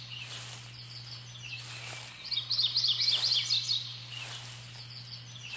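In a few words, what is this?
songbird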